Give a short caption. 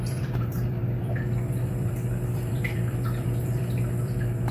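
Steady hum of reef aquarium pumps running, with faint scattered drips and trickles of water.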